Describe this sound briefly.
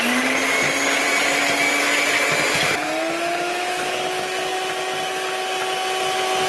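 Electric hand mixer running steadily, its beaters whipping cream in a glass bowl as it thickens.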